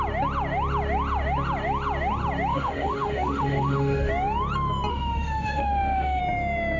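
Emergency-vehicle siren on a fast up-and-down yelp, about three sweeps a second. About four seconds in it rises sharply and switches to a long, slow falling wail.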